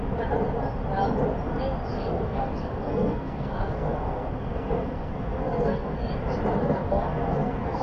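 JR West 681 series electric limited express train running, its steady rumble of wheels and running gear heard inside a passenger car, with indistinct voices over it.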